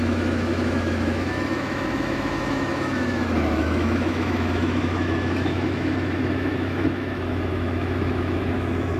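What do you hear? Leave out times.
Caterpillar D6D bulldozer's diesel engine running steadily while working, with a thin high whine over the engine note.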